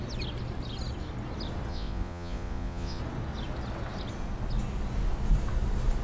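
Small birds chirping in quick, short calls over a low outdoor rumble; the rumble grows louder about halfway through.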